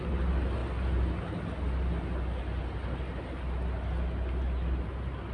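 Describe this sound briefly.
Water pouring steadily from a jerrycan into a truck's radiator and splashing over the engine, refilling it to flush out the engine block. A steady low rumble runs underneath.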